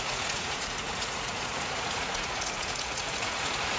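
Heavy rain hammering down steadily, an even hiss of downpour with scattered sharper drop hits.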